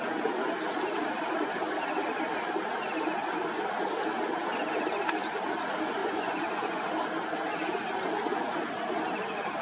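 Steady rushing outdoor wetland ambience over shallow water, with faint, short, high bird chirps in the background now and then.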